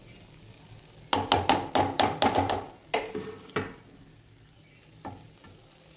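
A serving spoon scraping and tapping against a non-stick kadai as paneer gravy is spread over rice: a quick run of clicks and scrapes about a second in, then a few more knocks around the middle.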